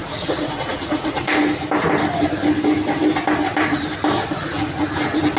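Chalk writing on a chalkboard: irregular taps and short scrapes as the chalk forms letters, over a faint steady hum.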